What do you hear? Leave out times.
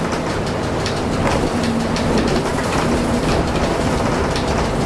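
Cabin noise of a trolleybus running through the rain: a steady hum and rattle from the electric drive and bodywork, with tyres hissing on the wet road.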